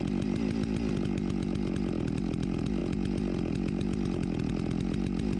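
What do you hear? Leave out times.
Holzfforma G660 two-stroke chainsaw engine running a Lewis MK2 capstan winch, holding a steady pitch.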